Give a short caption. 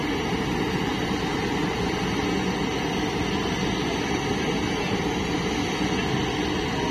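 Diesel engines of a Sonalika DI-740 III tractor and a JCB 3DX backhoe loader running steadily, the tractor standing idle while the backhoe digs.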